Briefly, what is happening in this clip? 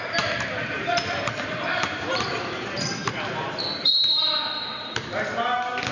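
A basketball game in a gym: the ball bouncing on the hardwood court and players shouting to each other, all echoing in the large hall.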